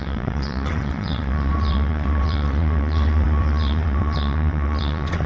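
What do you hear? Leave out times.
Outdoor parking-lot ambience.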